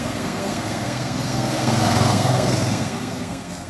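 Low engine hum of a passing road vehicle, growing louder about two seconds in and then fading.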